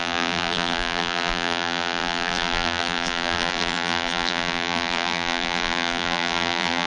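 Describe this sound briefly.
Shallow river running over stones.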